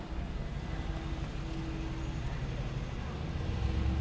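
Street traffic: car engines and tyres running steadily as a low rumble, swelling louder near the end as a vehicle draws close.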